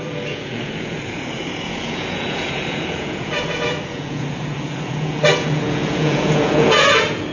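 Road traffic: a steady low engine hum, broken by short vehicle horn toots, about three of them a couple of seconds apart, the loudest in the last two seconds.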